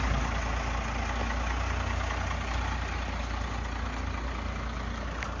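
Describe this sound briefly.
Cummins diesel pickup engine with an exhaust stack through the bed, running at idle with a steady low drone.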